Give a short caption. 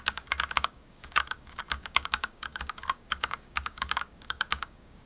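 Steady typing on an Akko 3061 Neon mechanical keyboard fitted with Gateron Pink linear switches (45 gf), a dense run of keystroke clacks broken by a few short pauses.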